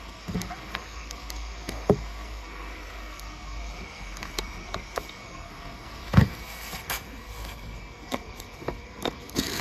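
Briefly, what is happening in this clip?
Toy monster truck's plastic wheels rolled back and forth through wet paint on paper, a run of short scrapes and rustles, after a few light clicks as the toys are handled.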